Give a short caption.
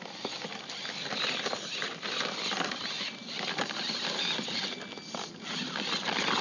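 Homemade 1:10 scale RC rock crawler driving through snow: its motor and gears whirring with a rough, uneven mechanical noise and the tyres crunching through the snow.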